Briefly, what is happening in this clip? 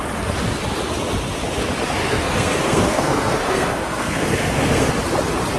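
Small waves breaking and washing up on a sandy beach.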